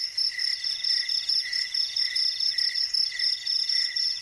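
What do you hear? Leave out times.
Several crickets chirping together at different pitches without pause.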